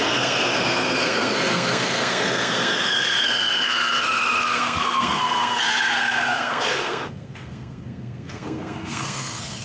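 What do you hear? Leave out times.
Electric power tool motor: two short bursts.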